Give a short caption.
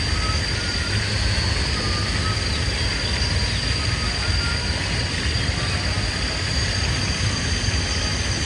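Steady outdoor background ambience: a low rumble under an even hiss.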